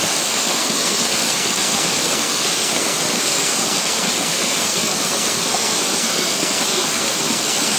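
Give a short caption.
Steady rain falling on a shallow stream and the leafy undergrowth around it: an even, unbroken hiss of drops on water and leaves.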